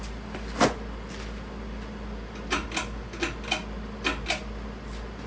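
Steady low hum as a Fanimation Huxley ceiling fan is started on its low speed, with one sharp click about half a second in and a string of about six light clicks and taps a couple of seconds later.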